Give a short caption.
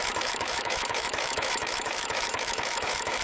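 Lion D Type stationary engine of about 1924, a single-cylinder, throttle-governed petrol/paraffin engine, running steadily with an even, rapid exhaust beat.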